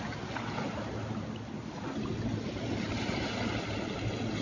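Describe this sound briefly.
Small waves washing on a sandy shore, with a steady low hum underneath.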